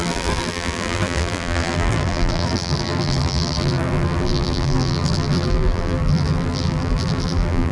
rašínovo nábřeží, House martins feeding
House martins feeding at the heavy trafic at Výtoň. Just the day of the 150th anniversary of birthday of Gustav Mahler.The Botič creek estuary is just few meters from here, and perhaps good resource of insect.